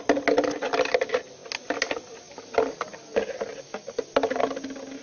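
Thin plastic water bottle crinkling and clattering against a wooden chute as it is pushed in by hand, a rapid irregular run of crackles and knocks.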